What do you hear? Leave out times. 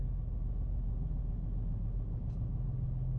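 Peterbilt 379 semi truck's diesel engine heard from inside the cab while driving, a steady low drone whose pitch shifts a few times.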